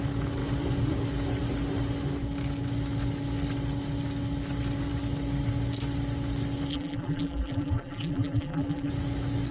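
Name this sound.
eggshell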